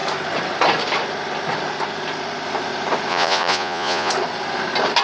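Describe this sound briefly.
Kubota mini excavator's engine and hydraulics running steadily while its grapple tears at a wooden house wall.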